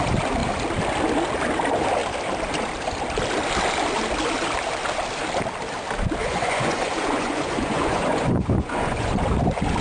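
Water rushing and splashing along the hulls of a 17 ft Windrider trimaran sailing through choppy water.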